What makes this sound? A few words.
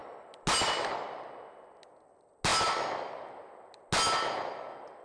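pistol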